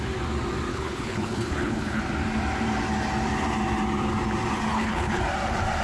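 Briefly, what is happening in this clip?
Large outdoor drum-style cooling fan running, a steady hum with a higher whine over the rush of air, growing louder as it is approached.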